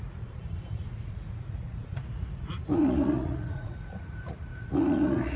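White tiger roaring twice, two loud short roars about two seconds apart, each tailing off.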